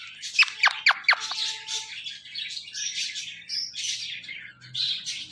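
Indian ringneck parakeet calling: a quick run of steeply falling whistled chirps about half a second in, then softer scratchy chatter.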